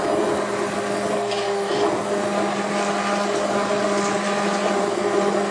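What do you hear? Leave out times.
Mueller immersion blender running in a pot of cooked potatoes and leeks, pureeing them into a thick soup: a loud, steady motor hum.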